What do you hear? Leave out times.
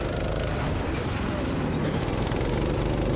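Go-kart engine running under load, its pitch rising and falling with the revs as the kart speeds up and slows.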